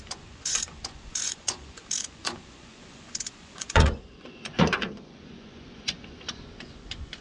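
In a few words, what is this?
ratchet wrench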